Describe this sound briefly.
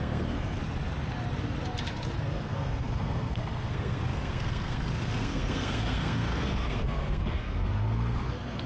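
Road traffic passing close by: motorcycles.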